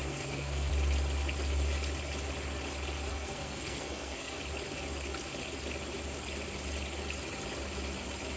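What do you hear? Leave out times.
Rock waterfall fountain trickling and splashing steadily.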